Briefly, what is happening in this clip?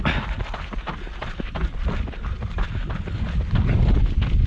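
Footfalls of a person running on a dirt and gravel track: a steady run of short crunching steps.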